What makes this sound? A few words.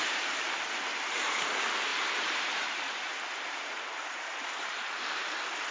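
ocean waves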